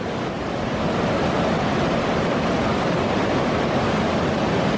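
River rapids rushing: a loud, steady wash of whitewater.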